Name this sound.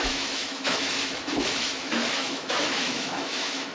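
hammer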